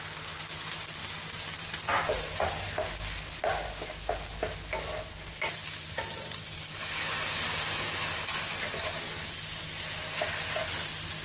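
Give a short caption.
Wooden spatula stirring and scraping rice around a nonstick wok, with sharp knocks and scrapes against the pan over the sizzle of hot oil.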